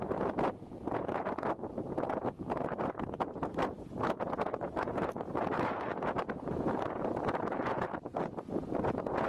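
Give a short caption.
Wind buffeting the microphone: a gusty, crackling rumble that rises and falls in waves.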